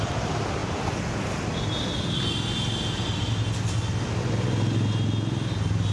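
Steady road traffic, cars and other motor vehicles passing close by, with a deep engine hum growing louder in the second half.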